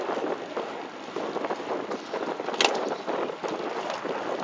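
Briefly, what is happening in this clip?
Wind rushing over a helmet-mounted action camera, mixed with road and traffic noise, while riding a road bike along a highway. The rush swells and eases, and several sharp clicks or knocks come through it.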